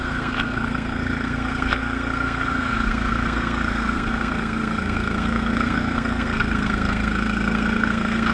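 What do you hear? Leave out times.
Allis-Chalmers HB-112 garden tractor engine running steadily under load while its front rotary broom sweeps snow, with a constant high whine over the engine note.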